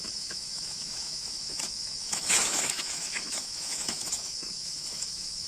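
Steady high-pitched chorus of forest insects such as crickets or cicadas, with scattered small clicks and a brief louder rustle about two seconds in.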